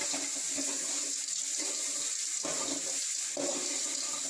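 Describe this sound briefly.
Cooked rice tipped into a stainless steel kadai and stirred with a steel spatula: repeated scraping and clinking of metal on metal, over a steady hiss.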